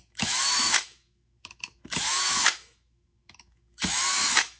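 Cordless electric screwdriver running in three short bursts of about half a second each, backing screws out of an airsoft rifle's gearbox shell. Faint clicks sound between the bursts.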